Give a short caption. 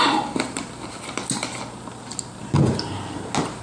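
Plastic drink bottle being handled and set down: a cluster of crinkly clicks, a few sharp ticks.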